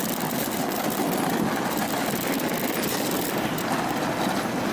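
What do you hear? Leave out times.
Steady rough rumble of small hard wheels rolling over a paved bike path.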